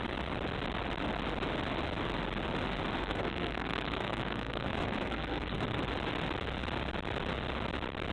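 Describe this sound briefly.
Go-kart engine running steadily at speed, heard onboard the kart, loud and unbroken.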